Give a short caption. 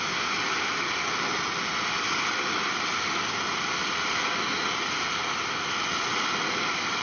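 Gas torch flame burning with a steady rushing noise as it heats a seized steel tie rod in a vise, to expand it enough to break it free.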